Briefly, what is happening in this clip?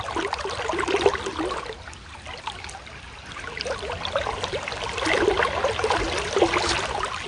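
Shallow river water trickling and gurgling, faint and uneven.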